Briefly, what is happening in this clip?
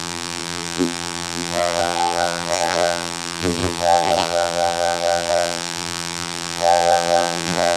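Pork and liver strips sizzling in a frying pan with a steady hiss. A metal spatula clinks against the pan a few times and scrapes through the meat in three short bouts of stirring.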